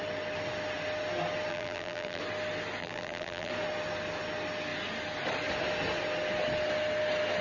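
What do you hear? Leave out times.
Vacuum cleaner running steadily with a constant whine, and a few short knocks and bumps as it is worked around.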